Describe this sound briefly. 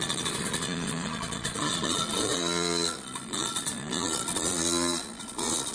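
Suzuki V100 scooter's two-stroke engine running while its carburettor is being set.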